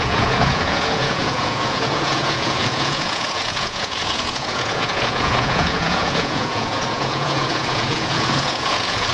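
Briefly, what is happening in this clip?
Motorised Lego toy train running on plastic track.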